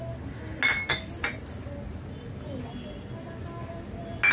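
Kitchen utensils and dishes clinking: three sharp clinks about a second in, then a louder pair near the end.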